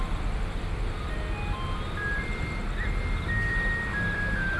倉前路, 羅東鎮信義里 - Trains traveling through
In the nearby railroad tracks, Traffic Sound, Trains traveling through, Birds